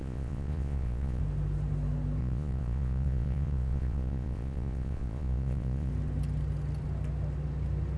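Steady low engine drone at constant pitch, a motor running at an even speed.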